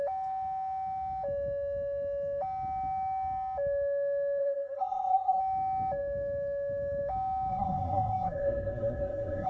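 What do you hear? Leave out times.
Railway level-crossing warning alarm sounding a two-tone hi-lo signal.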